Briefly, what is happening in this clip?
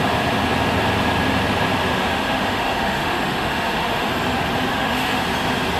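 Heuliez GX 137 city bus idling at a stop: a steady engine hum with its running gear and fans.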